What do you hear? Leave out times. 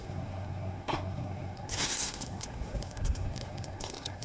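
A foil trading-card pack wrapper being torn open and crinkled by hand.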